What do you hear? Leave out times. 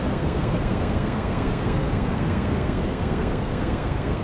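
Steady road and tyre noise inside a moving car's cabin: an even rush with no distinct engine tone.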